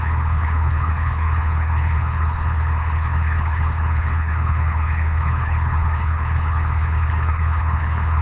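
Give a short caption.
A steady low hum with a band of hiss above it, unchanging throughout.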